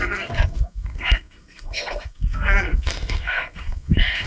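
Several goats bleating, a string of short wavering calls at different pitches, some overlapping, over a low rumble.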